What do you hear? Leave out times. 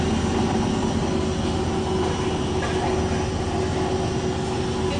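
Beko washing machine spinning its drum on an intermediate spin with an unbalanced load, a steady mechanical hum and rumble.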